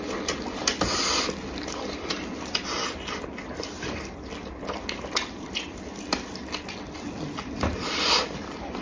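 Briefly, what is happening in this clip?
Plastic-gloved hands pulling apart a braised pork knuckle in its sauce, wet squelching and tearing, mixed with close chewing and lip smacking. The sound comes as an irregular run of short clicks and squelches.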